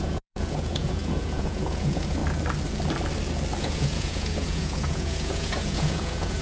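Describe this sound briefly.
Zucchini sizzling as it sautés and browns in a frying pan, stirred with a spatula.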